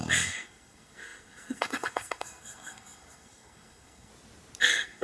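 English bulldog asleep, snoring and wheezing: a quick fluttering snort about one and a half seconds in, then near the end a snuffle and two short whistling wheezes that slide down in pitch.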